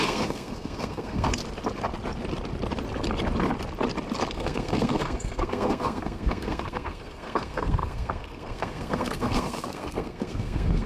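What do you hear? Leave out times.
Mountain bike clattering and rattling over rough, rocky trail on a fast descent, with a constant rush of tyre noise and a stream of irregular knocks.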